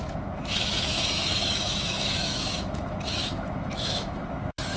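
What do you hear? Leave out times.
Battery-powered wooden walking dinosaur toy running: its small geared motor whirring steadily as the wooden legs and linkages rattle, the whir dropping away briefly a few times as the remote button is released and pressed again.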